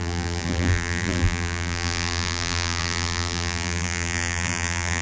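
Washworld Razor touchless car wash spraying the car, heard from inside the car as a hiss over a steady low hum, growing louder from about one and a half seconds in. A couple of soft knocks come about half a second in.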